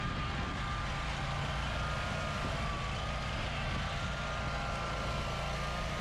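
Bobcat ProCat 6000 zero-turn mower's Kawasaki engine running steadily as the mower drives along and climbs a loading ramp into a trailer.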